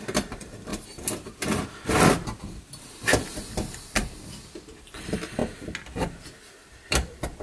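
Irregular small clicks, taps and brief scrapes of metal and plastic parts as the cassette mechanism of a Blaupunkt car cassette radio is handled and seated back into its chassis, with one longer rub about two seconds in.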